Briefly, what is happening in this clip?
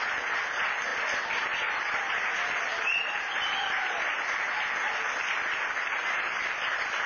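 Audience applauding: a short pause.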